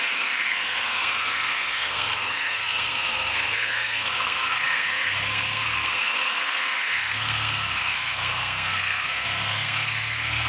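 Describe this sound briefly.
TOTAL angle grinder grinding the edge of a steel plate: a loud steady grinding with uneven rasping where the disc bites.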